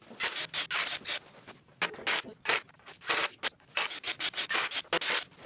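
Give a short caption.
Cordless drill/drivers running screws through wooden planks into a pallet frame, in many short bursts one after another.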